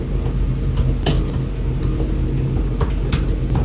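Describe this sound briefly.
Typing on a computer keyboard: irregular keystrokes spelling out shell commands, over a steady low hum.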